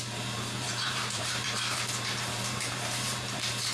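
A short sharp rip as a packaging seal is torn at the start, then faint rustling and crinkling of a cardboard box and its plastic wrapping being opened by hand, over a low steady hum.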